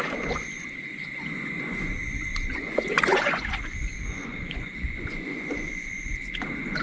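Fishing kayak moving slowly over calm water, with faint water sounds along the hull and two louder swishes of water about three and six and a half seconds in. A steady high-pitched tone runs underneath.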